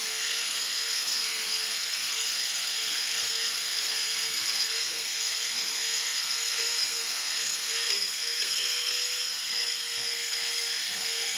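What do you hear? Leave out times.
Vacuum cleaner running steadily with a constant high whine as its hose nozzle is worked through a dog's fur.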